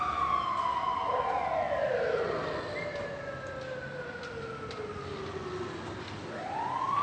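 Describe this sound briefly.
Fire truck wail siren.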